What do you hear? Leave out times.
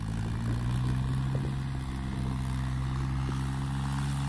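Farm tractor's diesel engine running under load as it pulls a tine cultivator through the soil, its note dipping and rising a few times.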